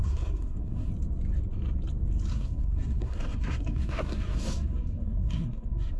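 Eating sounds from a foam takeout box of fried chicken tenders and fries: scattered rustles, clicks and chewing over a steady low hum inside a car.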